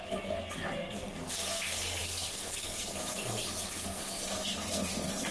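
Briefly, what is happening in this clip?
Water running at a two-stage household water filter over a low steady hum.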